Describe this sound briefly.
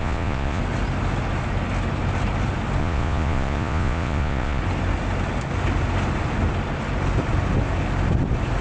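Winch truck engine running steadily under load while its winch pulls a sunken boat ashore on a steel cable.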